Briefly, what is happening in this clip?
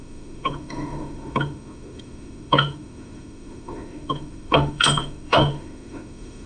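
Mostly near silence over a faint steady hum, broken by a dozen or so small, sharp clicks and taps from handling a glass volumetric pipette in a beaker while it is filled with solution.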